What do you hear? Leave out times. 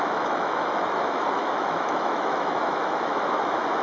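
Fast-flowing river rushing steadily over rocks and rapids.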